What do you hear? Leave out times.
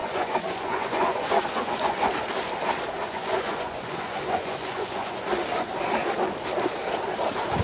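A pack of Great Danes moving about on grass close by, with panting and rustling full of small ticks.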